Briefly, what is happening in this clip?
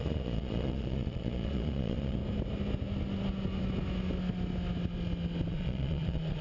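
2011 Kawasaki ZX-10R's stock inline-four engine running at steady road revs under heavy wind noise.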